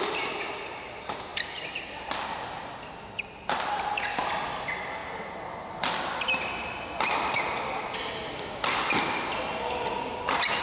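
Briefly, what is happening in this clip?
A badminton rally.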